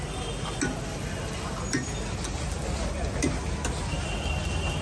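A metal spatula strikes a flat griddle three times, giving sharp clinks a second or so apart, over a steady background hiss.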